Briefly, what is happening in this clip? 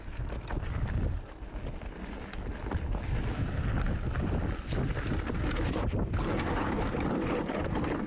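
Mountain bike riding down a dirt and rock trail. Wind buffets the microphone over the tyres crunching on gravel and rock, with many short clicks and rattles from the bike over bumps.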